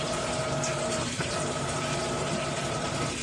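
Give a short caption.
Electrolux LAI17 17 kg top-load washing machine agitating a load of sheets and shirts in water.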